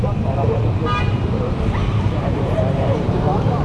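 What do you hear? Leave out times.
Road traffic going by, a steady rumble of engines and tyres.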